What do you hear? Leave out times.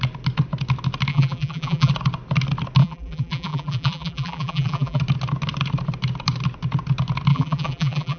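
Typing sound test on a RAMA M60-A Sequence 2 60% keyboard with an integrated aluminium plate, unlubed Aliaz 70 g silent tactile switches and GMK Phosphorous keycaps.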